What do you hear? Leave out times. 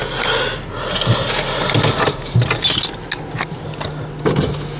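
Inside a moving car: a steady low engine and road hum.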